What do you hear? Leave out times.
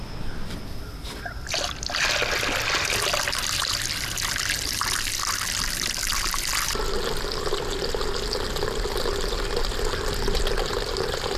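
Water trickling steadily from a small pipe into a terracotta bowl and spilling over its lip into a shallow pond.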